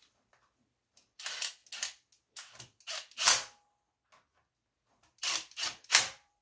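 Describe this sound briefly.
Cordless power driver running in the bolts of a garden tractor's rear-end cover in short trigger pulls.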